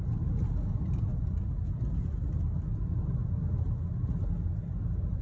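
A car driving, heard from inside the cabin: a steady low rumble of engine and tyres on a worn, patched asphalt road.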